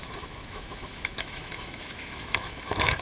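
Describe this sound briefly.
Sea water sloshing and splashing against rocks close to the microphone.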